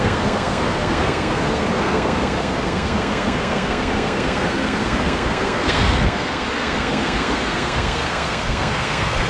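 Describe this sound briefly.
Recumbent trike wheels ploughing through shallow floodwater, a steady rushing splash of spray off the wheels.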